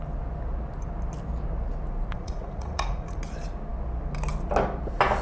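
A fork scraping and clicking around the inside of a noodle cup, with a few light clinks and two louder short scrapes near the end.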